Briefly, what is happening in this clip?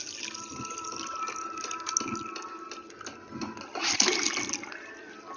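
Water splashing and sloshing in short bursts while a large needlefish is scaled and cleaned in shallow sea water.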